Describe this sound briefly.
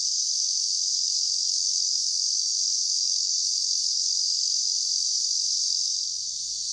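A steady, high-pitched chorus of insects shrilling without a break.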